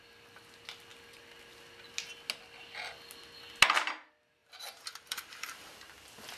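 Metal clinks and knocks as the steel hook of a luggage spring scale is handled against a steel post, with one loud clank about four seconds in, over a faint steady hum.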